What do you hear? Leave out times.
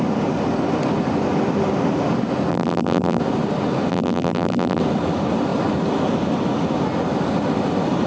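Steady cabin noise inside a Boeing 757-200, with its Rolls-Royce RB211 engines running as it rolls along the runway after landing.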